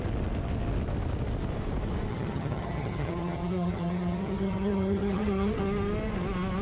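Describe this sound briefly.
Vortex ROK Shifter 125cc two-stroke kart engine running hard on track, its pitch rising and falling through the corners.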